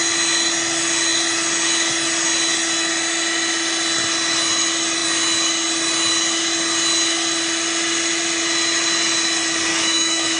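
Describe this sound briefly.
Electric hand mixer running at a steady speed, its twin beaters whipping eggs and sugar into a thick, fluffy sponge cake batter. The motor hum holds one steady pitch.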